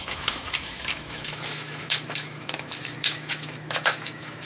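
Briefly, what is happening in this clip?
Irregular small clicks and taps of hand tools on metal parts, from work on the fuel injector retainers of a KA24DE engine.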